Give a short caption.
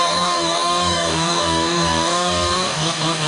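A power saw runs continuously as it cuts wood, its pitch wavering up and down under the load.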